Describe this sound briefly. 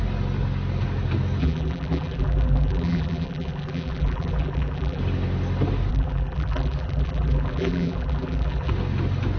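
Hydraulic excavator's diesel engine running steadily, heard from inside the operator's cab, its note shifting a little as the boom and bucket are worked.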